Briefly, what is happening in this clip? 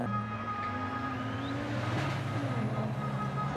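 Škoda Favorit rally car's four-cylinder engine revving hard and changing gear, its pitch rising and dropping again and again.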